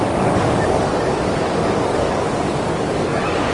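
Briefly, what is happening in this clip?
Ambient recording of ocean surf.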